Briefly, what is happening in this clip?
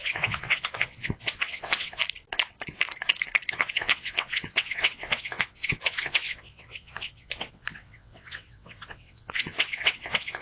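A kitten lapping broth from a glass bowl: rapid, wet tongue clicks.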